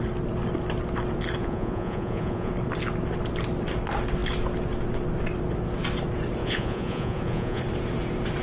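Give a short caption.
A person eating fast food: close mouth sounds of biting and chewing.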